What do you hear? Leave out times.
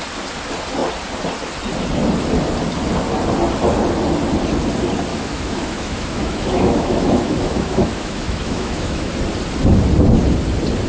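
Steady rain hiss with thunder.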